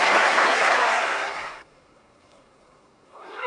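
Tennis crowd applauding, cut off abruptly about one and a half seconds in. Near quiet follows, then a brief rising voice near the end.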